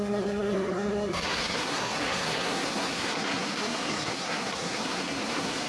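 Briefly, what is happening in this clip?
Coal-handling machinery.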